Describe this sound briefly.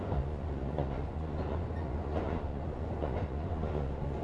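Diesel local train running at speed, heard from inside the passenger cabin: a steady low engine drone under the rumble and irregular clatter of the wheels on the rails.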